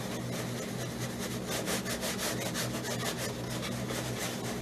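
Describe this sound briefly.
Watercolour brush bristles scratching and swishing across paper in a rapid run of short, quick strokes, faint.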